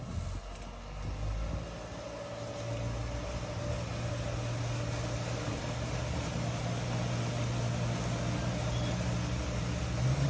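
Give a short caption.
Suzuki 175 hp outboard motor on an aluminium catamaran boat.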